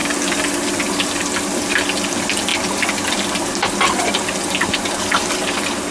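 Chicken karaage deep-frying in a saucepan of hot oil: a steady sizzling hiss full of small pops and crackles, with a few sharper clicks near the middle and a faint steady hum underneath.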